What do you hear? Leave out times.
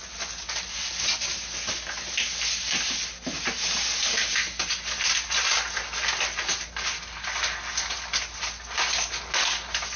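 Brown kraft packing paper crinkling and tearing as it is pulled apart by hand, an uneven run of rustles and rips.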